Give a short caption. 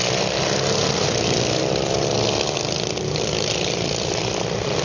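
Several racing riding-mower engines running hard at once, their pitches rising and falling as the mowers accelerate and corner.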